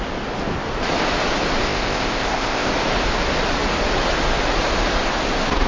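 Rushing creek water: a steady, even hiss of flowing water that gets louder and brighter about a second in.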